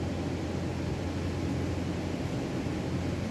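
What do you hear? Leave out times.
Steady machine noise: a low hum over an even rushing hiss.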